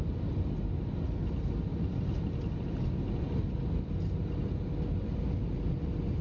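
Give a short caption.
Airbus A320 cabin noise during the landing approach: a steady low rumble of engines and airflow with a faint steady hum.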